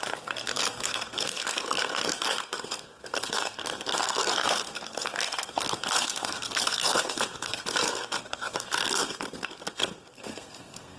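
A 2020 Donruss baseball card pack's wrapper crinkling and tearing as it is opened by hand, a dense run of crackles and rustles for about ten seconds.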